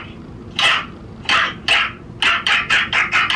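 A dog barking: a few separate barks, then a quick run of barks in the last second and a half.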